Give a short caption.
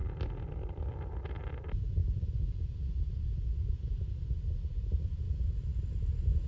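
Deep, steady rumble of Space Shuttle Columbia's solid rocket boosters and main engines during ascent, with the main engines throttled down through the region of maximum aerodynamic pressure.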